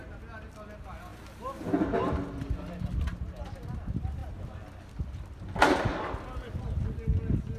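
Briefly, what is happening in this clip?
Several people talking and calling to one another.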